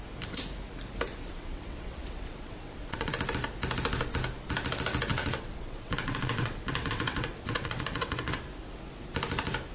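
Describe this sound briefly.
Gateron low-profile magnetic Jade and Jade Pro switches on a Nuphy Air60 HE keyboard being pressed repeatedly by a finger for a sound comparison: runs of quick key clacks with short pauses between them.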